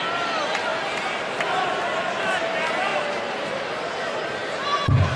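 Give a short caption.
Arena crowd at a darts match murmuring, with scattered voices and whistles, while a player throws for a finishing double.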